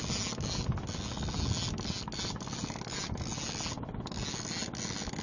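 Small wooden fishing boat's engine running steadily, with wind buffeting the microphone in gusts.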